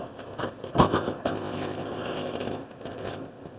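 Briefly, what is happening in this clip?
Parchment paper rustling and crinkling as it is handled and rubbed over fabric and interfacing, in uneven bursts.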